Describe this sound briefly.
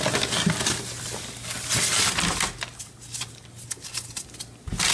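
Dry shredded cardboard bedding in a plastic worm bin rustling and crackling as a gloved hand stirs through it, in several bursts.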